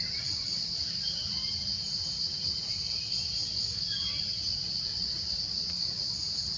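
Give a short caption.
Forest insects (crickets or cicadas) droning in one steady high-pitched band, with short bird chirps scattered over it and a low steady rumble beneath.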